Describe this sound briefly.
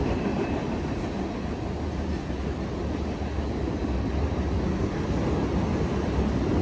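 Union Pacific freight train passing close by.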